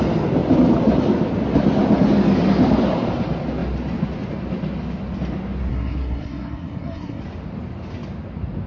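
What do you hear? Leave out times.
Diesel-electric locomotive passing close by.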